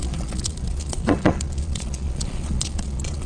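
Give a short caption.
Wood fire crackling with scattered small pops.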